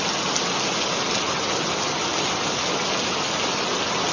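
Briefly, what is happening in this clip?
Steady rain falling on tree leaves, a dense even patter of many drops without a break.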